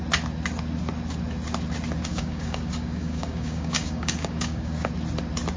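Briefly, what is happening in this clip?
A deck of tarot cards being shuffled by hand, the cards clicking and slapping against each other in quick, irregular strokes, over a steady low hum.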